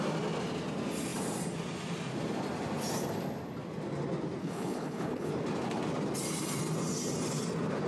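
Freight train of autorack cars rolling past close by, its steel wheels squealing on the rails in high-pitched bursts over a steady rumble. The loudest squeal comes about six and a half seconds in and lasts about a second.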